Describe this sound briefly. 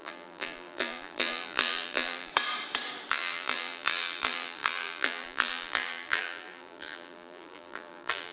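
Hammer blows on a steel drift, knocking a cylinder liner down out of a Perkins AD3.152 diesel engine block; the liner has a weld bead run down its inside to shrink it loose.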